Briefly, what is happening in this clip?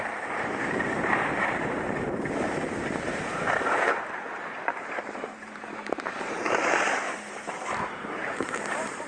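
Skis scraping and hissing over packed snow, with wind rushing across the camera's microphone.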